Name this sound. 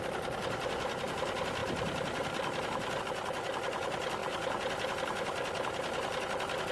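diesel engine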